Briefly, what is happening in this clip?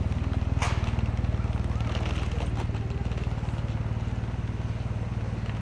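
Road vehicle engine on a city street.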